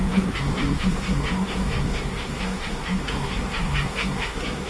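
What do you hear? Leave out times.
Class 044 three-cylinder 2-10-0 steam locomotive working hard up a gradient, its exhaust beating in rapid, even chuffs over a steady low rumble.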